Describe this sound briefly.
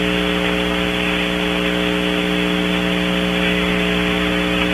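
Steady electrical hum with a layer of hiss from a nest-box camera's microphone, broken only by a few faint, brief sounds.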